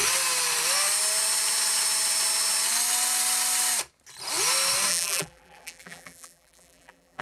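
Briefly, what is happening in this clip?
Black+Decker cordless drill boring a 5 mm hole through the hard red plastic of a vintage toy vehicle.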